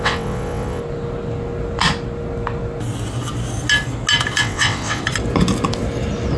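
A ceramic plate set down with one sharp knock, followed a couple of seconds later by a quick run of light ringing clinks and taps of dishware being handled.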